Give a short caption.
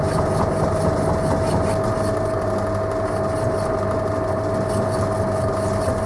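Belt-driven boring bar turning at the lowest step-pulley speed and cutting out the bore of a home-built lathe headstock, fed slowly by a hand-cranked lead screw. It runs steadily with a constant whine and a fast, even ticking.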